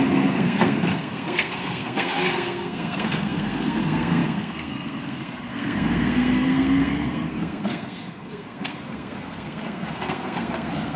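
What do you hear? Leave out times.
Automated side-loader garbage truck working its lift arm.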